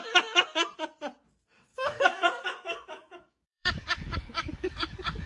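A person laughing in rapid, high-pitched bursts, in two runs with a short silence between. After a brief silence about four seconds in, a different sound with regular pulses and a low rumble starts.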